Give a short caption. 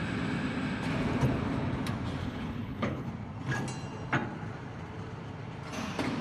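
Workshop machinery noise around a roll forming machine.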